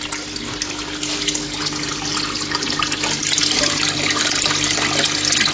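Water splashing and trickling as it falls from a filter outlet into a fish tank, growing slowly louder, over a steady low hum.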